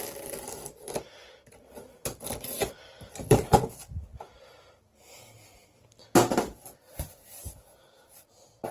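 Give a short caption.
A cardboard shipping box being opened with a utility knife.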